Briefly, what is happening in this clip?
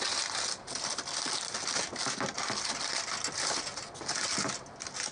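Crumpled aluminium foil crinkling and crackling as hands pull open a foil pack.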